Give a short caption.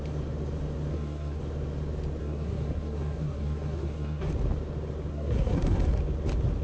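Car engine and road noise heard from inside the cabin while driving.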